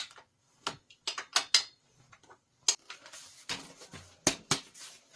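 Irregular light metal clicks and clinks of a wrench working the seat clamp bolt as a saddle is fitted to a bicycle seat post.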